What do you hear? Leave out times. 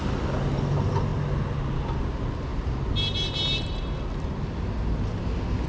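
City street traffic heard from a moving bicycle, over a steady low rumble of wind on the action camera's microphone.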